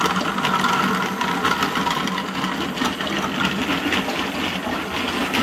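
Model trains running on the layout's track: a steady electric motor whir with rapid, irregular clicking of wheels over the rail joints.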